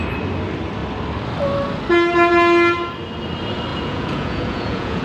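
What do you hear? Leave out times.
Busy city road traffic running steadily.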